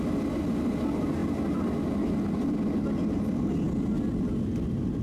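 Cabin noise inside a Boeing 737-700 taxiing: the CFM56 turbofans' steady low rumble at taxi power, with a faint high whine held steady over it.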